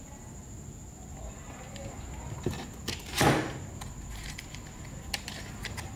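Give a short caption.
Light clicks and taps of an electric motor's stator and the plastic motor housing of a Makita MUC400 electric chainsaw being handled during reassembly.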